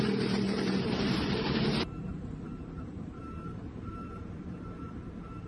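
Heavy truck and road traffic passing loudly. About one and a half seconds in this cuts abruptly to a quieter diesel truck engine running, over which a reversing alarm beeps again and again.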